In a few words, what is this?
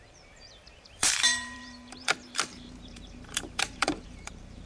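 rifle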